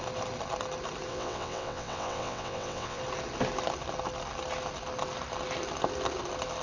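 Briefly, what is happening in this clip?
Swiss Ranger Volcano Stove burning an Esbit tablet with added denatured alcohol under a metal cup of heating water: a faint steady hiss with a steady hum and scattered light ticks.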